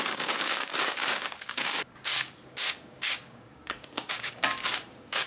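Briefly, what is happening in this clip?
Aerosol cooking-oil spray hissing over small dried fish in an air fryer basket.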